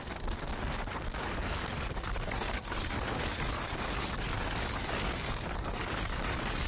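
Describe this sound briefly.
Wind buffeting the microphone over the rumble of a kite buggy's tyres rolling across shingle and sand: a loud, steady rushing noise with a constant high hiss.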